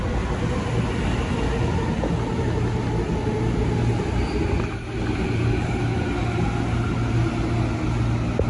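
CAF Série 7000 electric multiple-unit train running along the station track: a steady rumble with a low motor hum and faint drifting tones. A sharp click comes near the end.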